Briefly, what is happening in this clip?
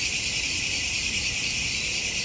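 Crickets and other night insects chirring in a dense, steady, high-pitched chorus.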